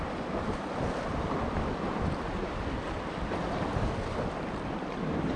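Sea surf washing against shoreline rocks, a steady rushing noise, with wind buffeting the microphone as a low rumble.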